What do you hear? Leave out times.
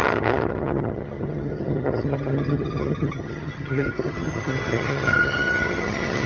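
Steady engine, tyre and wind rumble of a goods truck driving along a highway, heard from its open back.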